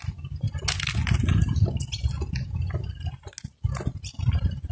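Walking and handling noise from a handheld camera: irregular soft crunches and clicks of footsteps and the grip on the camera, over a low rumble that briefly drops out a couple of times.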